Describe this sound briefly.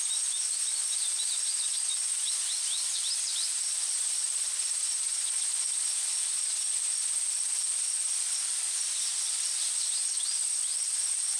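Forest ambience: insects keep up a steady high-pitched drone and a run of quick, evenly spaced chirps, while small birds sing short bursts of rapid notes several times.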